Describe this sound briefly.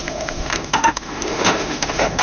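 Intermittent cooking handling noises in short separate bursts: crinkling, tearing and light clatter of pots and utensils.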